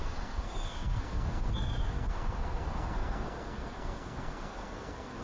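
Wind buffeting the microphone over a steady rush of highway traffic. Two short, high, falling chirps come about a half and one and a half seconds in.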